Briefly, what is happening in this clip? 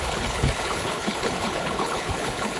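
Shallow mountain stream rushing over rocks in small rapids: a steady wash of water.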